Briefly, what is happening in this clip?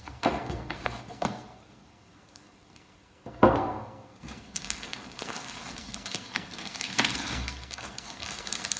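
Unboxing handling noise.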